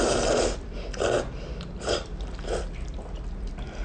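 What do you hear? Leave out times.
A person loudly slurping mouthfuls of thick, saucy instant noodles.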